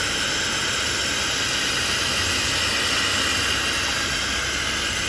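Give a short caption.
Argon-shielded welding torch of a hollow pipe welding machine hissing steadily as it seam-welds a gold tube feeding through the rollers.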